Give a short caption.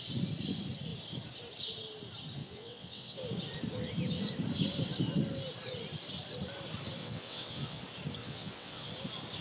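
Common swifts screaming: a dense run of short, shrill, high-pitched screams, overlapping one another.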